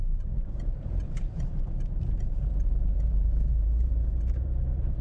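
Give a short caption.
Car driving on town streets heard from inside the cabin: a loud, steady low rumble of engine and road noise.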